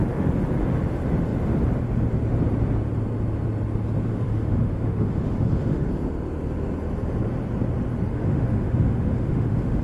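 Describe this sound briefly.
Motorcycle engine running steadily at low road speed, its pitch shifting a few times, under a continuous hiss of tyres and wind.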